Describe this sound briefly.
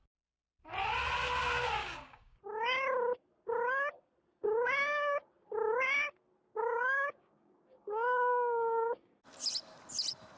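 A run of animal calls.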